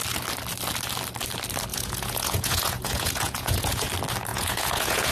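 Paper crinkling as it is handled: a steady run of small, irregular crackles.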